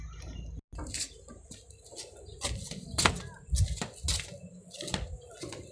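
Irregular scuffing footsteps and rustling from someone walking with a handheld phone camera, with a brief dropout about half a second in.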